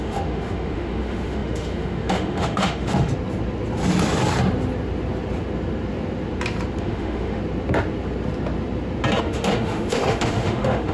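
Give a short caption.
Scattered light clinks and knocks of thin galvanized metal as a small galvanized can and its lid are handled.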